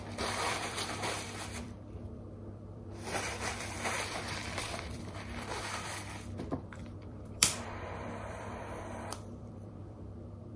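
Hands rubbing and crumbling dry material between the fingers: dry rustling in two bursts. A sharp click comes about two-thirds through, followed by a short hiss.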